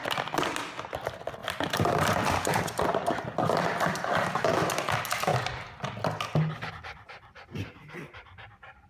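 A plastic Coke bottle crackling and clattering as a small dog chews and paws at it. In the last few seconds this gives way to the dog panting quickly.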